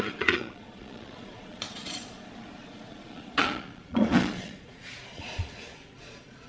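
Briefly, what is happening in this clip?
Spoons and dishes clinking and knocking on a kitchen counter.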